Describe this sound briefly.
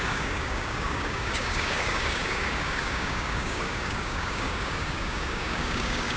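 Open-sea ambience from a small boat: a steady wash of water and wind.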